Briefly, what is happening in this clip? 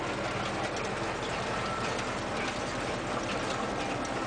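Tractor engine running steadily while its PTO drives a forage wagon picking up cut grass for silage. The pick-up and drive make a continuous mechanical clatter with many small ticks and a faint steady whine.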